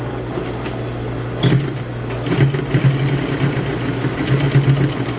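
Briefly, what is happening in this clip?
Juki high-speed industrial lockstitch sewing machine stitching fabric.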